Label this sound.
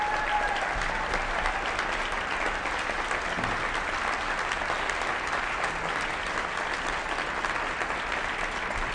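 audience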